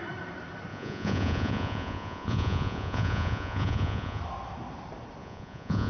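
Basketball bouncing on a hard gym floor: one dull thump under one and a half seconds in, three more about two-thirds of a second apart, and a last one near the end.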